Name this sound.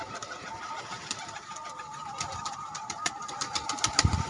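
pigeon wings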